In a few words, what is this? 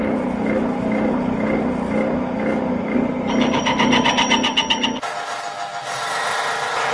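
rotary tool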